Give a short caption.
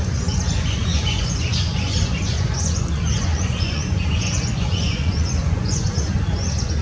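Many small birds chirping, short high chirps overlapping continuously, over a steady low background rumble.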